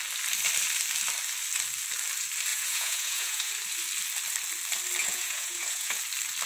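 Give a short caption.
Rava-coated small fish shallow-frying in oil on a flat pan, sizzling with a steady high hiss.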